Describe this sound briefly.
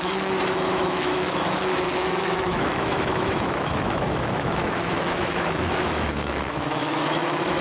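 DJI Phantom quadcopter's motors and propellers buzzing loudly right at the onboard camera in flight, the pitch wavering up and down as the motors speed up and slow down, over a steady rush of noise.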